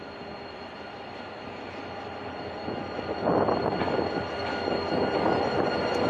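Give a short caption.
GM GT22 diesel-electric locomotive approaching and passing close, its engine and running gear growing steadily louder.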